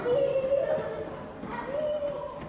Zugankunft Grellingen - Zugankunft Grellingen
Zugankunft in Grellingen im Laufental, Birs